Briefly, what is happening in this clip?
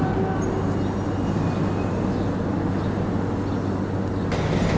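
High Capacity Metro Train (HCMT) electric multiple unit.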